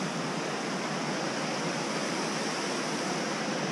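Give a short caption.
Steady rushing of a river over rocks and rapids.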